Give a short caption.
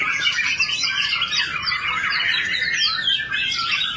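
Several caged songbirds, white-rumped shamas (murai batu) among them, singing at once: a dense, unbroken chorus of fast chirps, trills and whistles.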